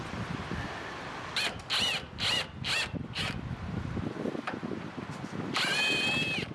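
Cordless impact wrench spinning in about five short trigger pulls, each a quick rising and falling whine, then one longer spin near the end, running a 22 mm nut off a front lower shock bolt.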